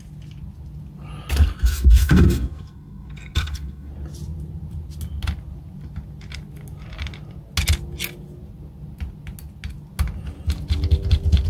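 Small hard clicks and taps of a screwdriver and small parts against an airsoft 1911 pistol frame as a small cross-head screw is driven in. There are a couple of louder knocks about one and a half seconds in, and a denser run of quick clicking near the end as the screw is turned.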